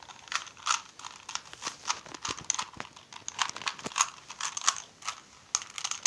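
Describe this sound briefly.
3x3 Rubik's cube being turned fast by hand.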